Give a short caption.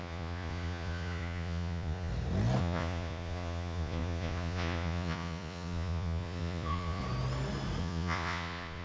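Bajaj Pulsar stunt motorcycles running and revving on a concrete arena floor.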